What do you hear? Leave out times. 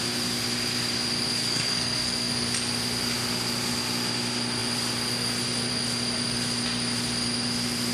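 Large vibratory table feeder running: a steady hum from the vibratory drive under a dense, continuous rattle of metal cylinders jostling and recirculating across the vibrating deck, with a steady high-pitched tone above it.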